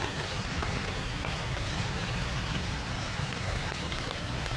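Surface noise of an old 16mm film soundtrack: a steady hiss over a low hum, with a few faint crackles and pops.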